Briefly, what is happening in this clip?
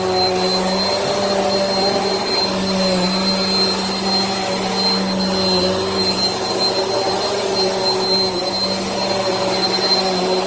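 Bissell Powerforce Helix upright vacuum cleaner running steadily while vacuuming carpet: a continuous motor drone with a steady high whine over it.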